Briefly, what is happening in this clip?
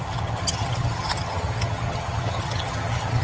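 Leonberger puppy chewing and gnawing a raw chicken frame.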